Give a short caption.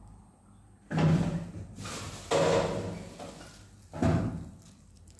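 About five separate knocks and bangs from household handling, each dying away quickly.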